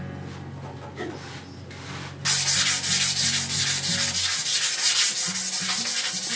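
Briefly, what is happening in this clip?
Hand sanding the edge of a wood-and-resin tabletop with an abrasive pad.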